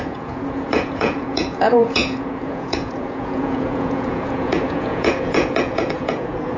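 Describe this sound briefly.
Knife and fork clinking and scraping against a plate while cutting a piece off a cooked stuffed chicken breast.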